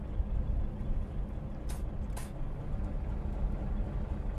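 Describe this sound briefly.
A small boat's engine idling, a steady low rumble.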